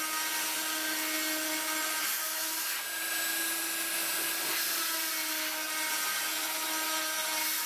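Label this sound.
rotary tool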